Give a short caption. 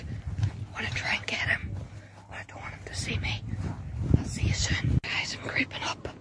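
A boy whispering close to the microphone in short phrases, over a low rumble on the mic.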